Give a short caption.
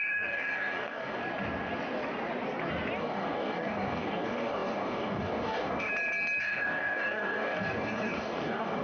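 Crowd chatter.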